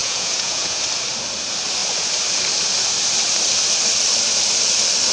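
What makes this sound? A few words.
river water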